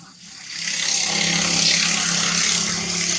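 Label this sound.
vehicle engine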